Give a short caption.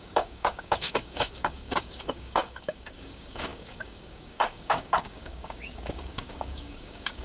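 Hammer knocking on clay bricks, chipping and trimming them to size and tapping them into place.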